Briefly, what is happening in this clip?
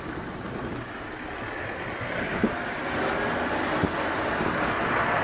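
Wind noise on the microphone over a steady low road and traffic rumble.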